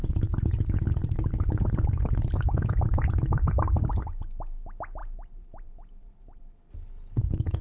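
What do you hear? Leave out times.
Underwater bubbling: a dense run of gurgling bubbles.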